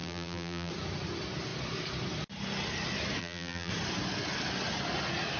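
Steady outdoor street noise with road traffic, an even hum and hiss with no distinct events. It drops out abruptly for an instant about two seconds in, where two clips are spliced.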